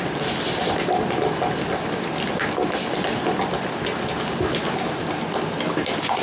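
Small spatula stirring a thick xanthan gum gel in a glass measuring jug, with light, irregular clicks and scrapes against the glass.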